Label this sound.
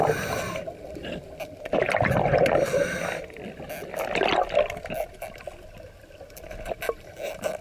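scuba bubbles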